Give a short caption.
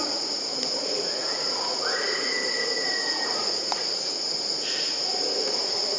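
Steady high-pitched insect trill, unbroken throughout.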